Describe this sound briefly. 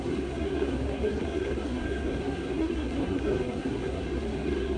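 Steady low machine drone with an underlying hum, holding an even level.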